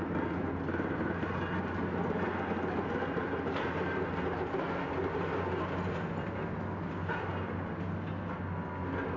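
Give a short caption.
Diesel engines of Cat high-reach demolition excavators running steadily under hydraulic load, with a few sharp cracks and knocks of concrete and steel being broken by their tools.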